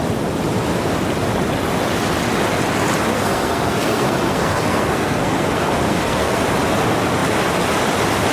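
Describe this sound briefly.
Small waves washing onto a sandy beach.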